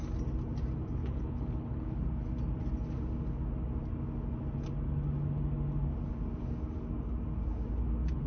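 Steady engine and road rumble inside the cabin of a moving car.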